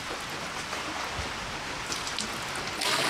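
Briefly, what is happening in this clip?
Water poured into a metal pot, splashing loudly against the pot and the water already in it. There are two pours.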